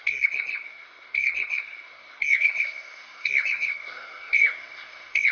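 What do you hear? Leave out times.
Jacobin cuckoo (pied cuckoo) calling.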